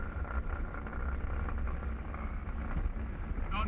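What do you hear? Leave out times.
Luge cart rolling fast down a concrete track: a steady low rumble from the ride, with a thin whine that comes and goes.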